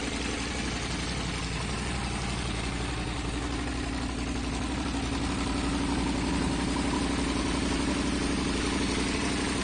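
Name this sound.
motorcycle engine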